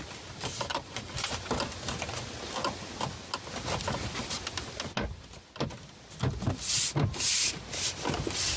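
Plastic dash trim and stereo being worked and pressed into the dashboard: a run of clicks, knocks and rubbing scrapes, with several sharp snaps as it seats in place in the second half.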